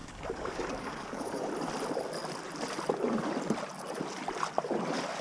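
Shallow river water rushing and splashing in a steady wash of noise, close to the microphone.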